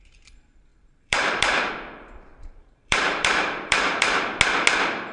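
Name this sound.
pistol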